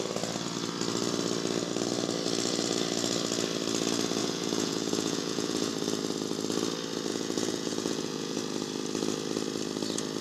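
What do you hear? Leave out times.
Makita EM3400U two-stroke brushcutter engine running steadily.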